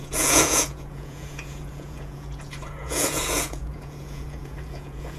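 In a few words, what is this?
noodle slurping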